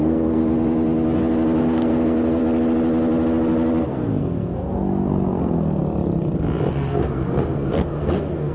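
A dirt bike's engine running at a steady speed for about four seconds. Then, after an abrupt change, several small motorcycles idle and rev together, with a few sharp clicks.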